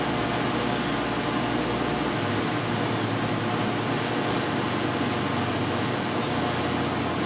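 Steady whir and hum of a shop fan running, even throughout with no breaks or impacts.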